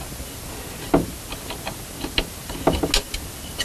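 Small plastic clicks and ticks as a wire plug is pressed into a refrigerator's plastic LED light assembly, the sharpest click about three seconds in.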